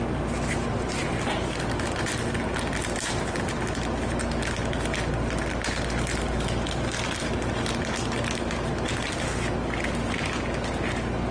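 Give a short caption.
Small clear plastic parts bag being handled and opened, crinkling in quick irregular crackles.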